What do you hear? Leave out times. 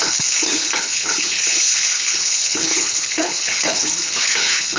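Shallots, tomato and green chili sautéing in oil in a pan: a steady sizzle, with the spatula scraping and clicking against the pan over and over as the food is stirred.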